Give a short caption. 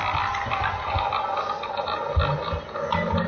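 Room background: a steady low hum.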